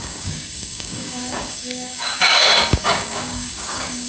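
A quiet room with faint, steady low tones on and off, and one short breathy hiss about two and a half seconds in, followed by a small click.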